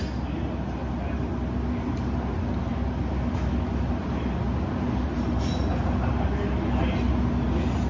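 Steady low rumble and hum of a large hall, with a few faint knocks from the longsword sparring.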